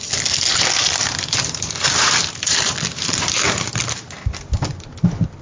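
Foil wrapper of a trading-card pack crinkling and tearing as it is opened and crumpled, in several bursts over about three seconds. A few soft knocks follow near the end.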